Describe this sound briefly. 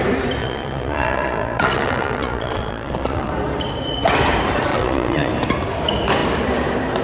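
Badminton singles rally in a large gym hall.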